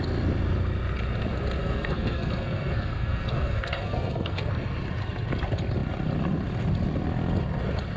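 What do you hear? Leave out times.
Off-road enduro dirt bike engine running steadily while being ridden.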